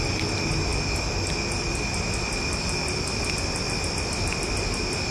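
A quick run of faint snaps, about six a second, over a steady background of chirping crickets.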